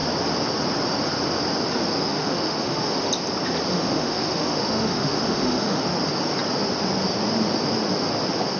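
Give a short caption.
A steady chorus of field insects, crickets and their kin, trilling continuously in two high bands of pitch, with a few faint short ticks over it.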